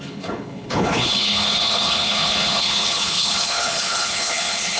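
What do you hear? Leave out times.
A sliding compound miter saw cutting plywood, its motor whine falling away as the blade spins down after the cuts.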